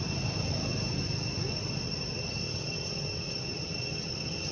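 Steady, unbroken high-pitched drone of insects, over a low rumble.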